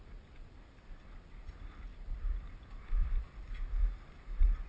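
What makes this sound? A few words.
wind noise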